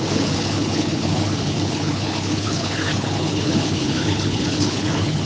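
Rotating-drum snack roaster running with a steady low hum, with a rattling patter of roasted fryum pellets tumbling out of the drum into a wicker basket.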